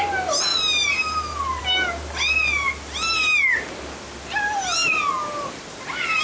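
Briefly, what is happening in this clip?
Recorded kittens mewing, played through a phone speaker.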